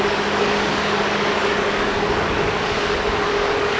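Steady drone of a tugboat's diesel engines pushing a loaded tanker barge upriver: an even hum over a rushing wash of water and wind.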